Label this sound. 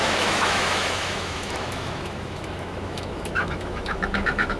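duck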